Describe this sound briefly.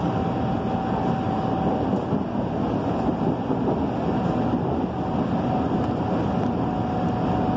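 Steady running noise of an electric commuter train heard from inside the carriage: wheels rolling on the rails, with a faint high steady whine that comes and goes.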